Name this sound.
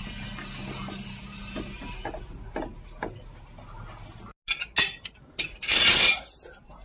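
cable tie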